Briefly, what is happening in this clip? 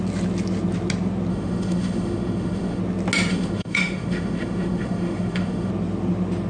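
Carving knife and fork clicking and scraping against a plate while cutting into a whole roast chicken.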